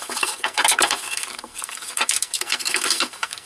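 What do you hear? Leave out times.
Pine pallet boards knocking and clattering on a wooden workbench as toolbox pieces are handled and fitted into notched joints, in irregular runs of short clicks and knocks with a few heavier thuds.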